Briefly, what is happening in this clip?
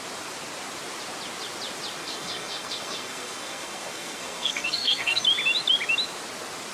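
Water rushing steadily over a low dam.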